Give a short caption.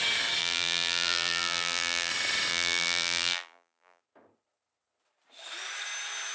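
Handheld power saws, among them a compact Bosch circular saw, cutting through plywood. They come in several stretches of steady motor whine and blade noise, broken off abruptly by short silences.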